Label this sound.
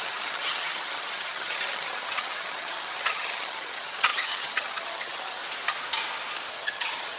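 badminton shuttlecock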